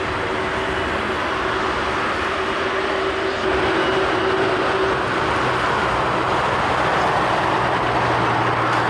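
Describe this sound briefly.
Boeing 747-400's four jet engines at takeoff power as the airliner rolls down the runway and rotates.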